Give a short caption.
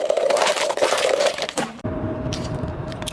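Car tyre slowly crushing objects on asphalt: crunching with sharp cracks and snaps, broken up by abrupt cuts between clips.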